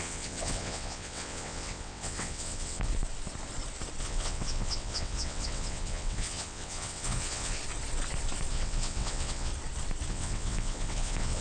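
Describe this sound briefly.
Paper towel rubbed quickly back and forth over a MacBook's glass screen, scrubbing off the anti-glare coating with toilet-bowl cleaner.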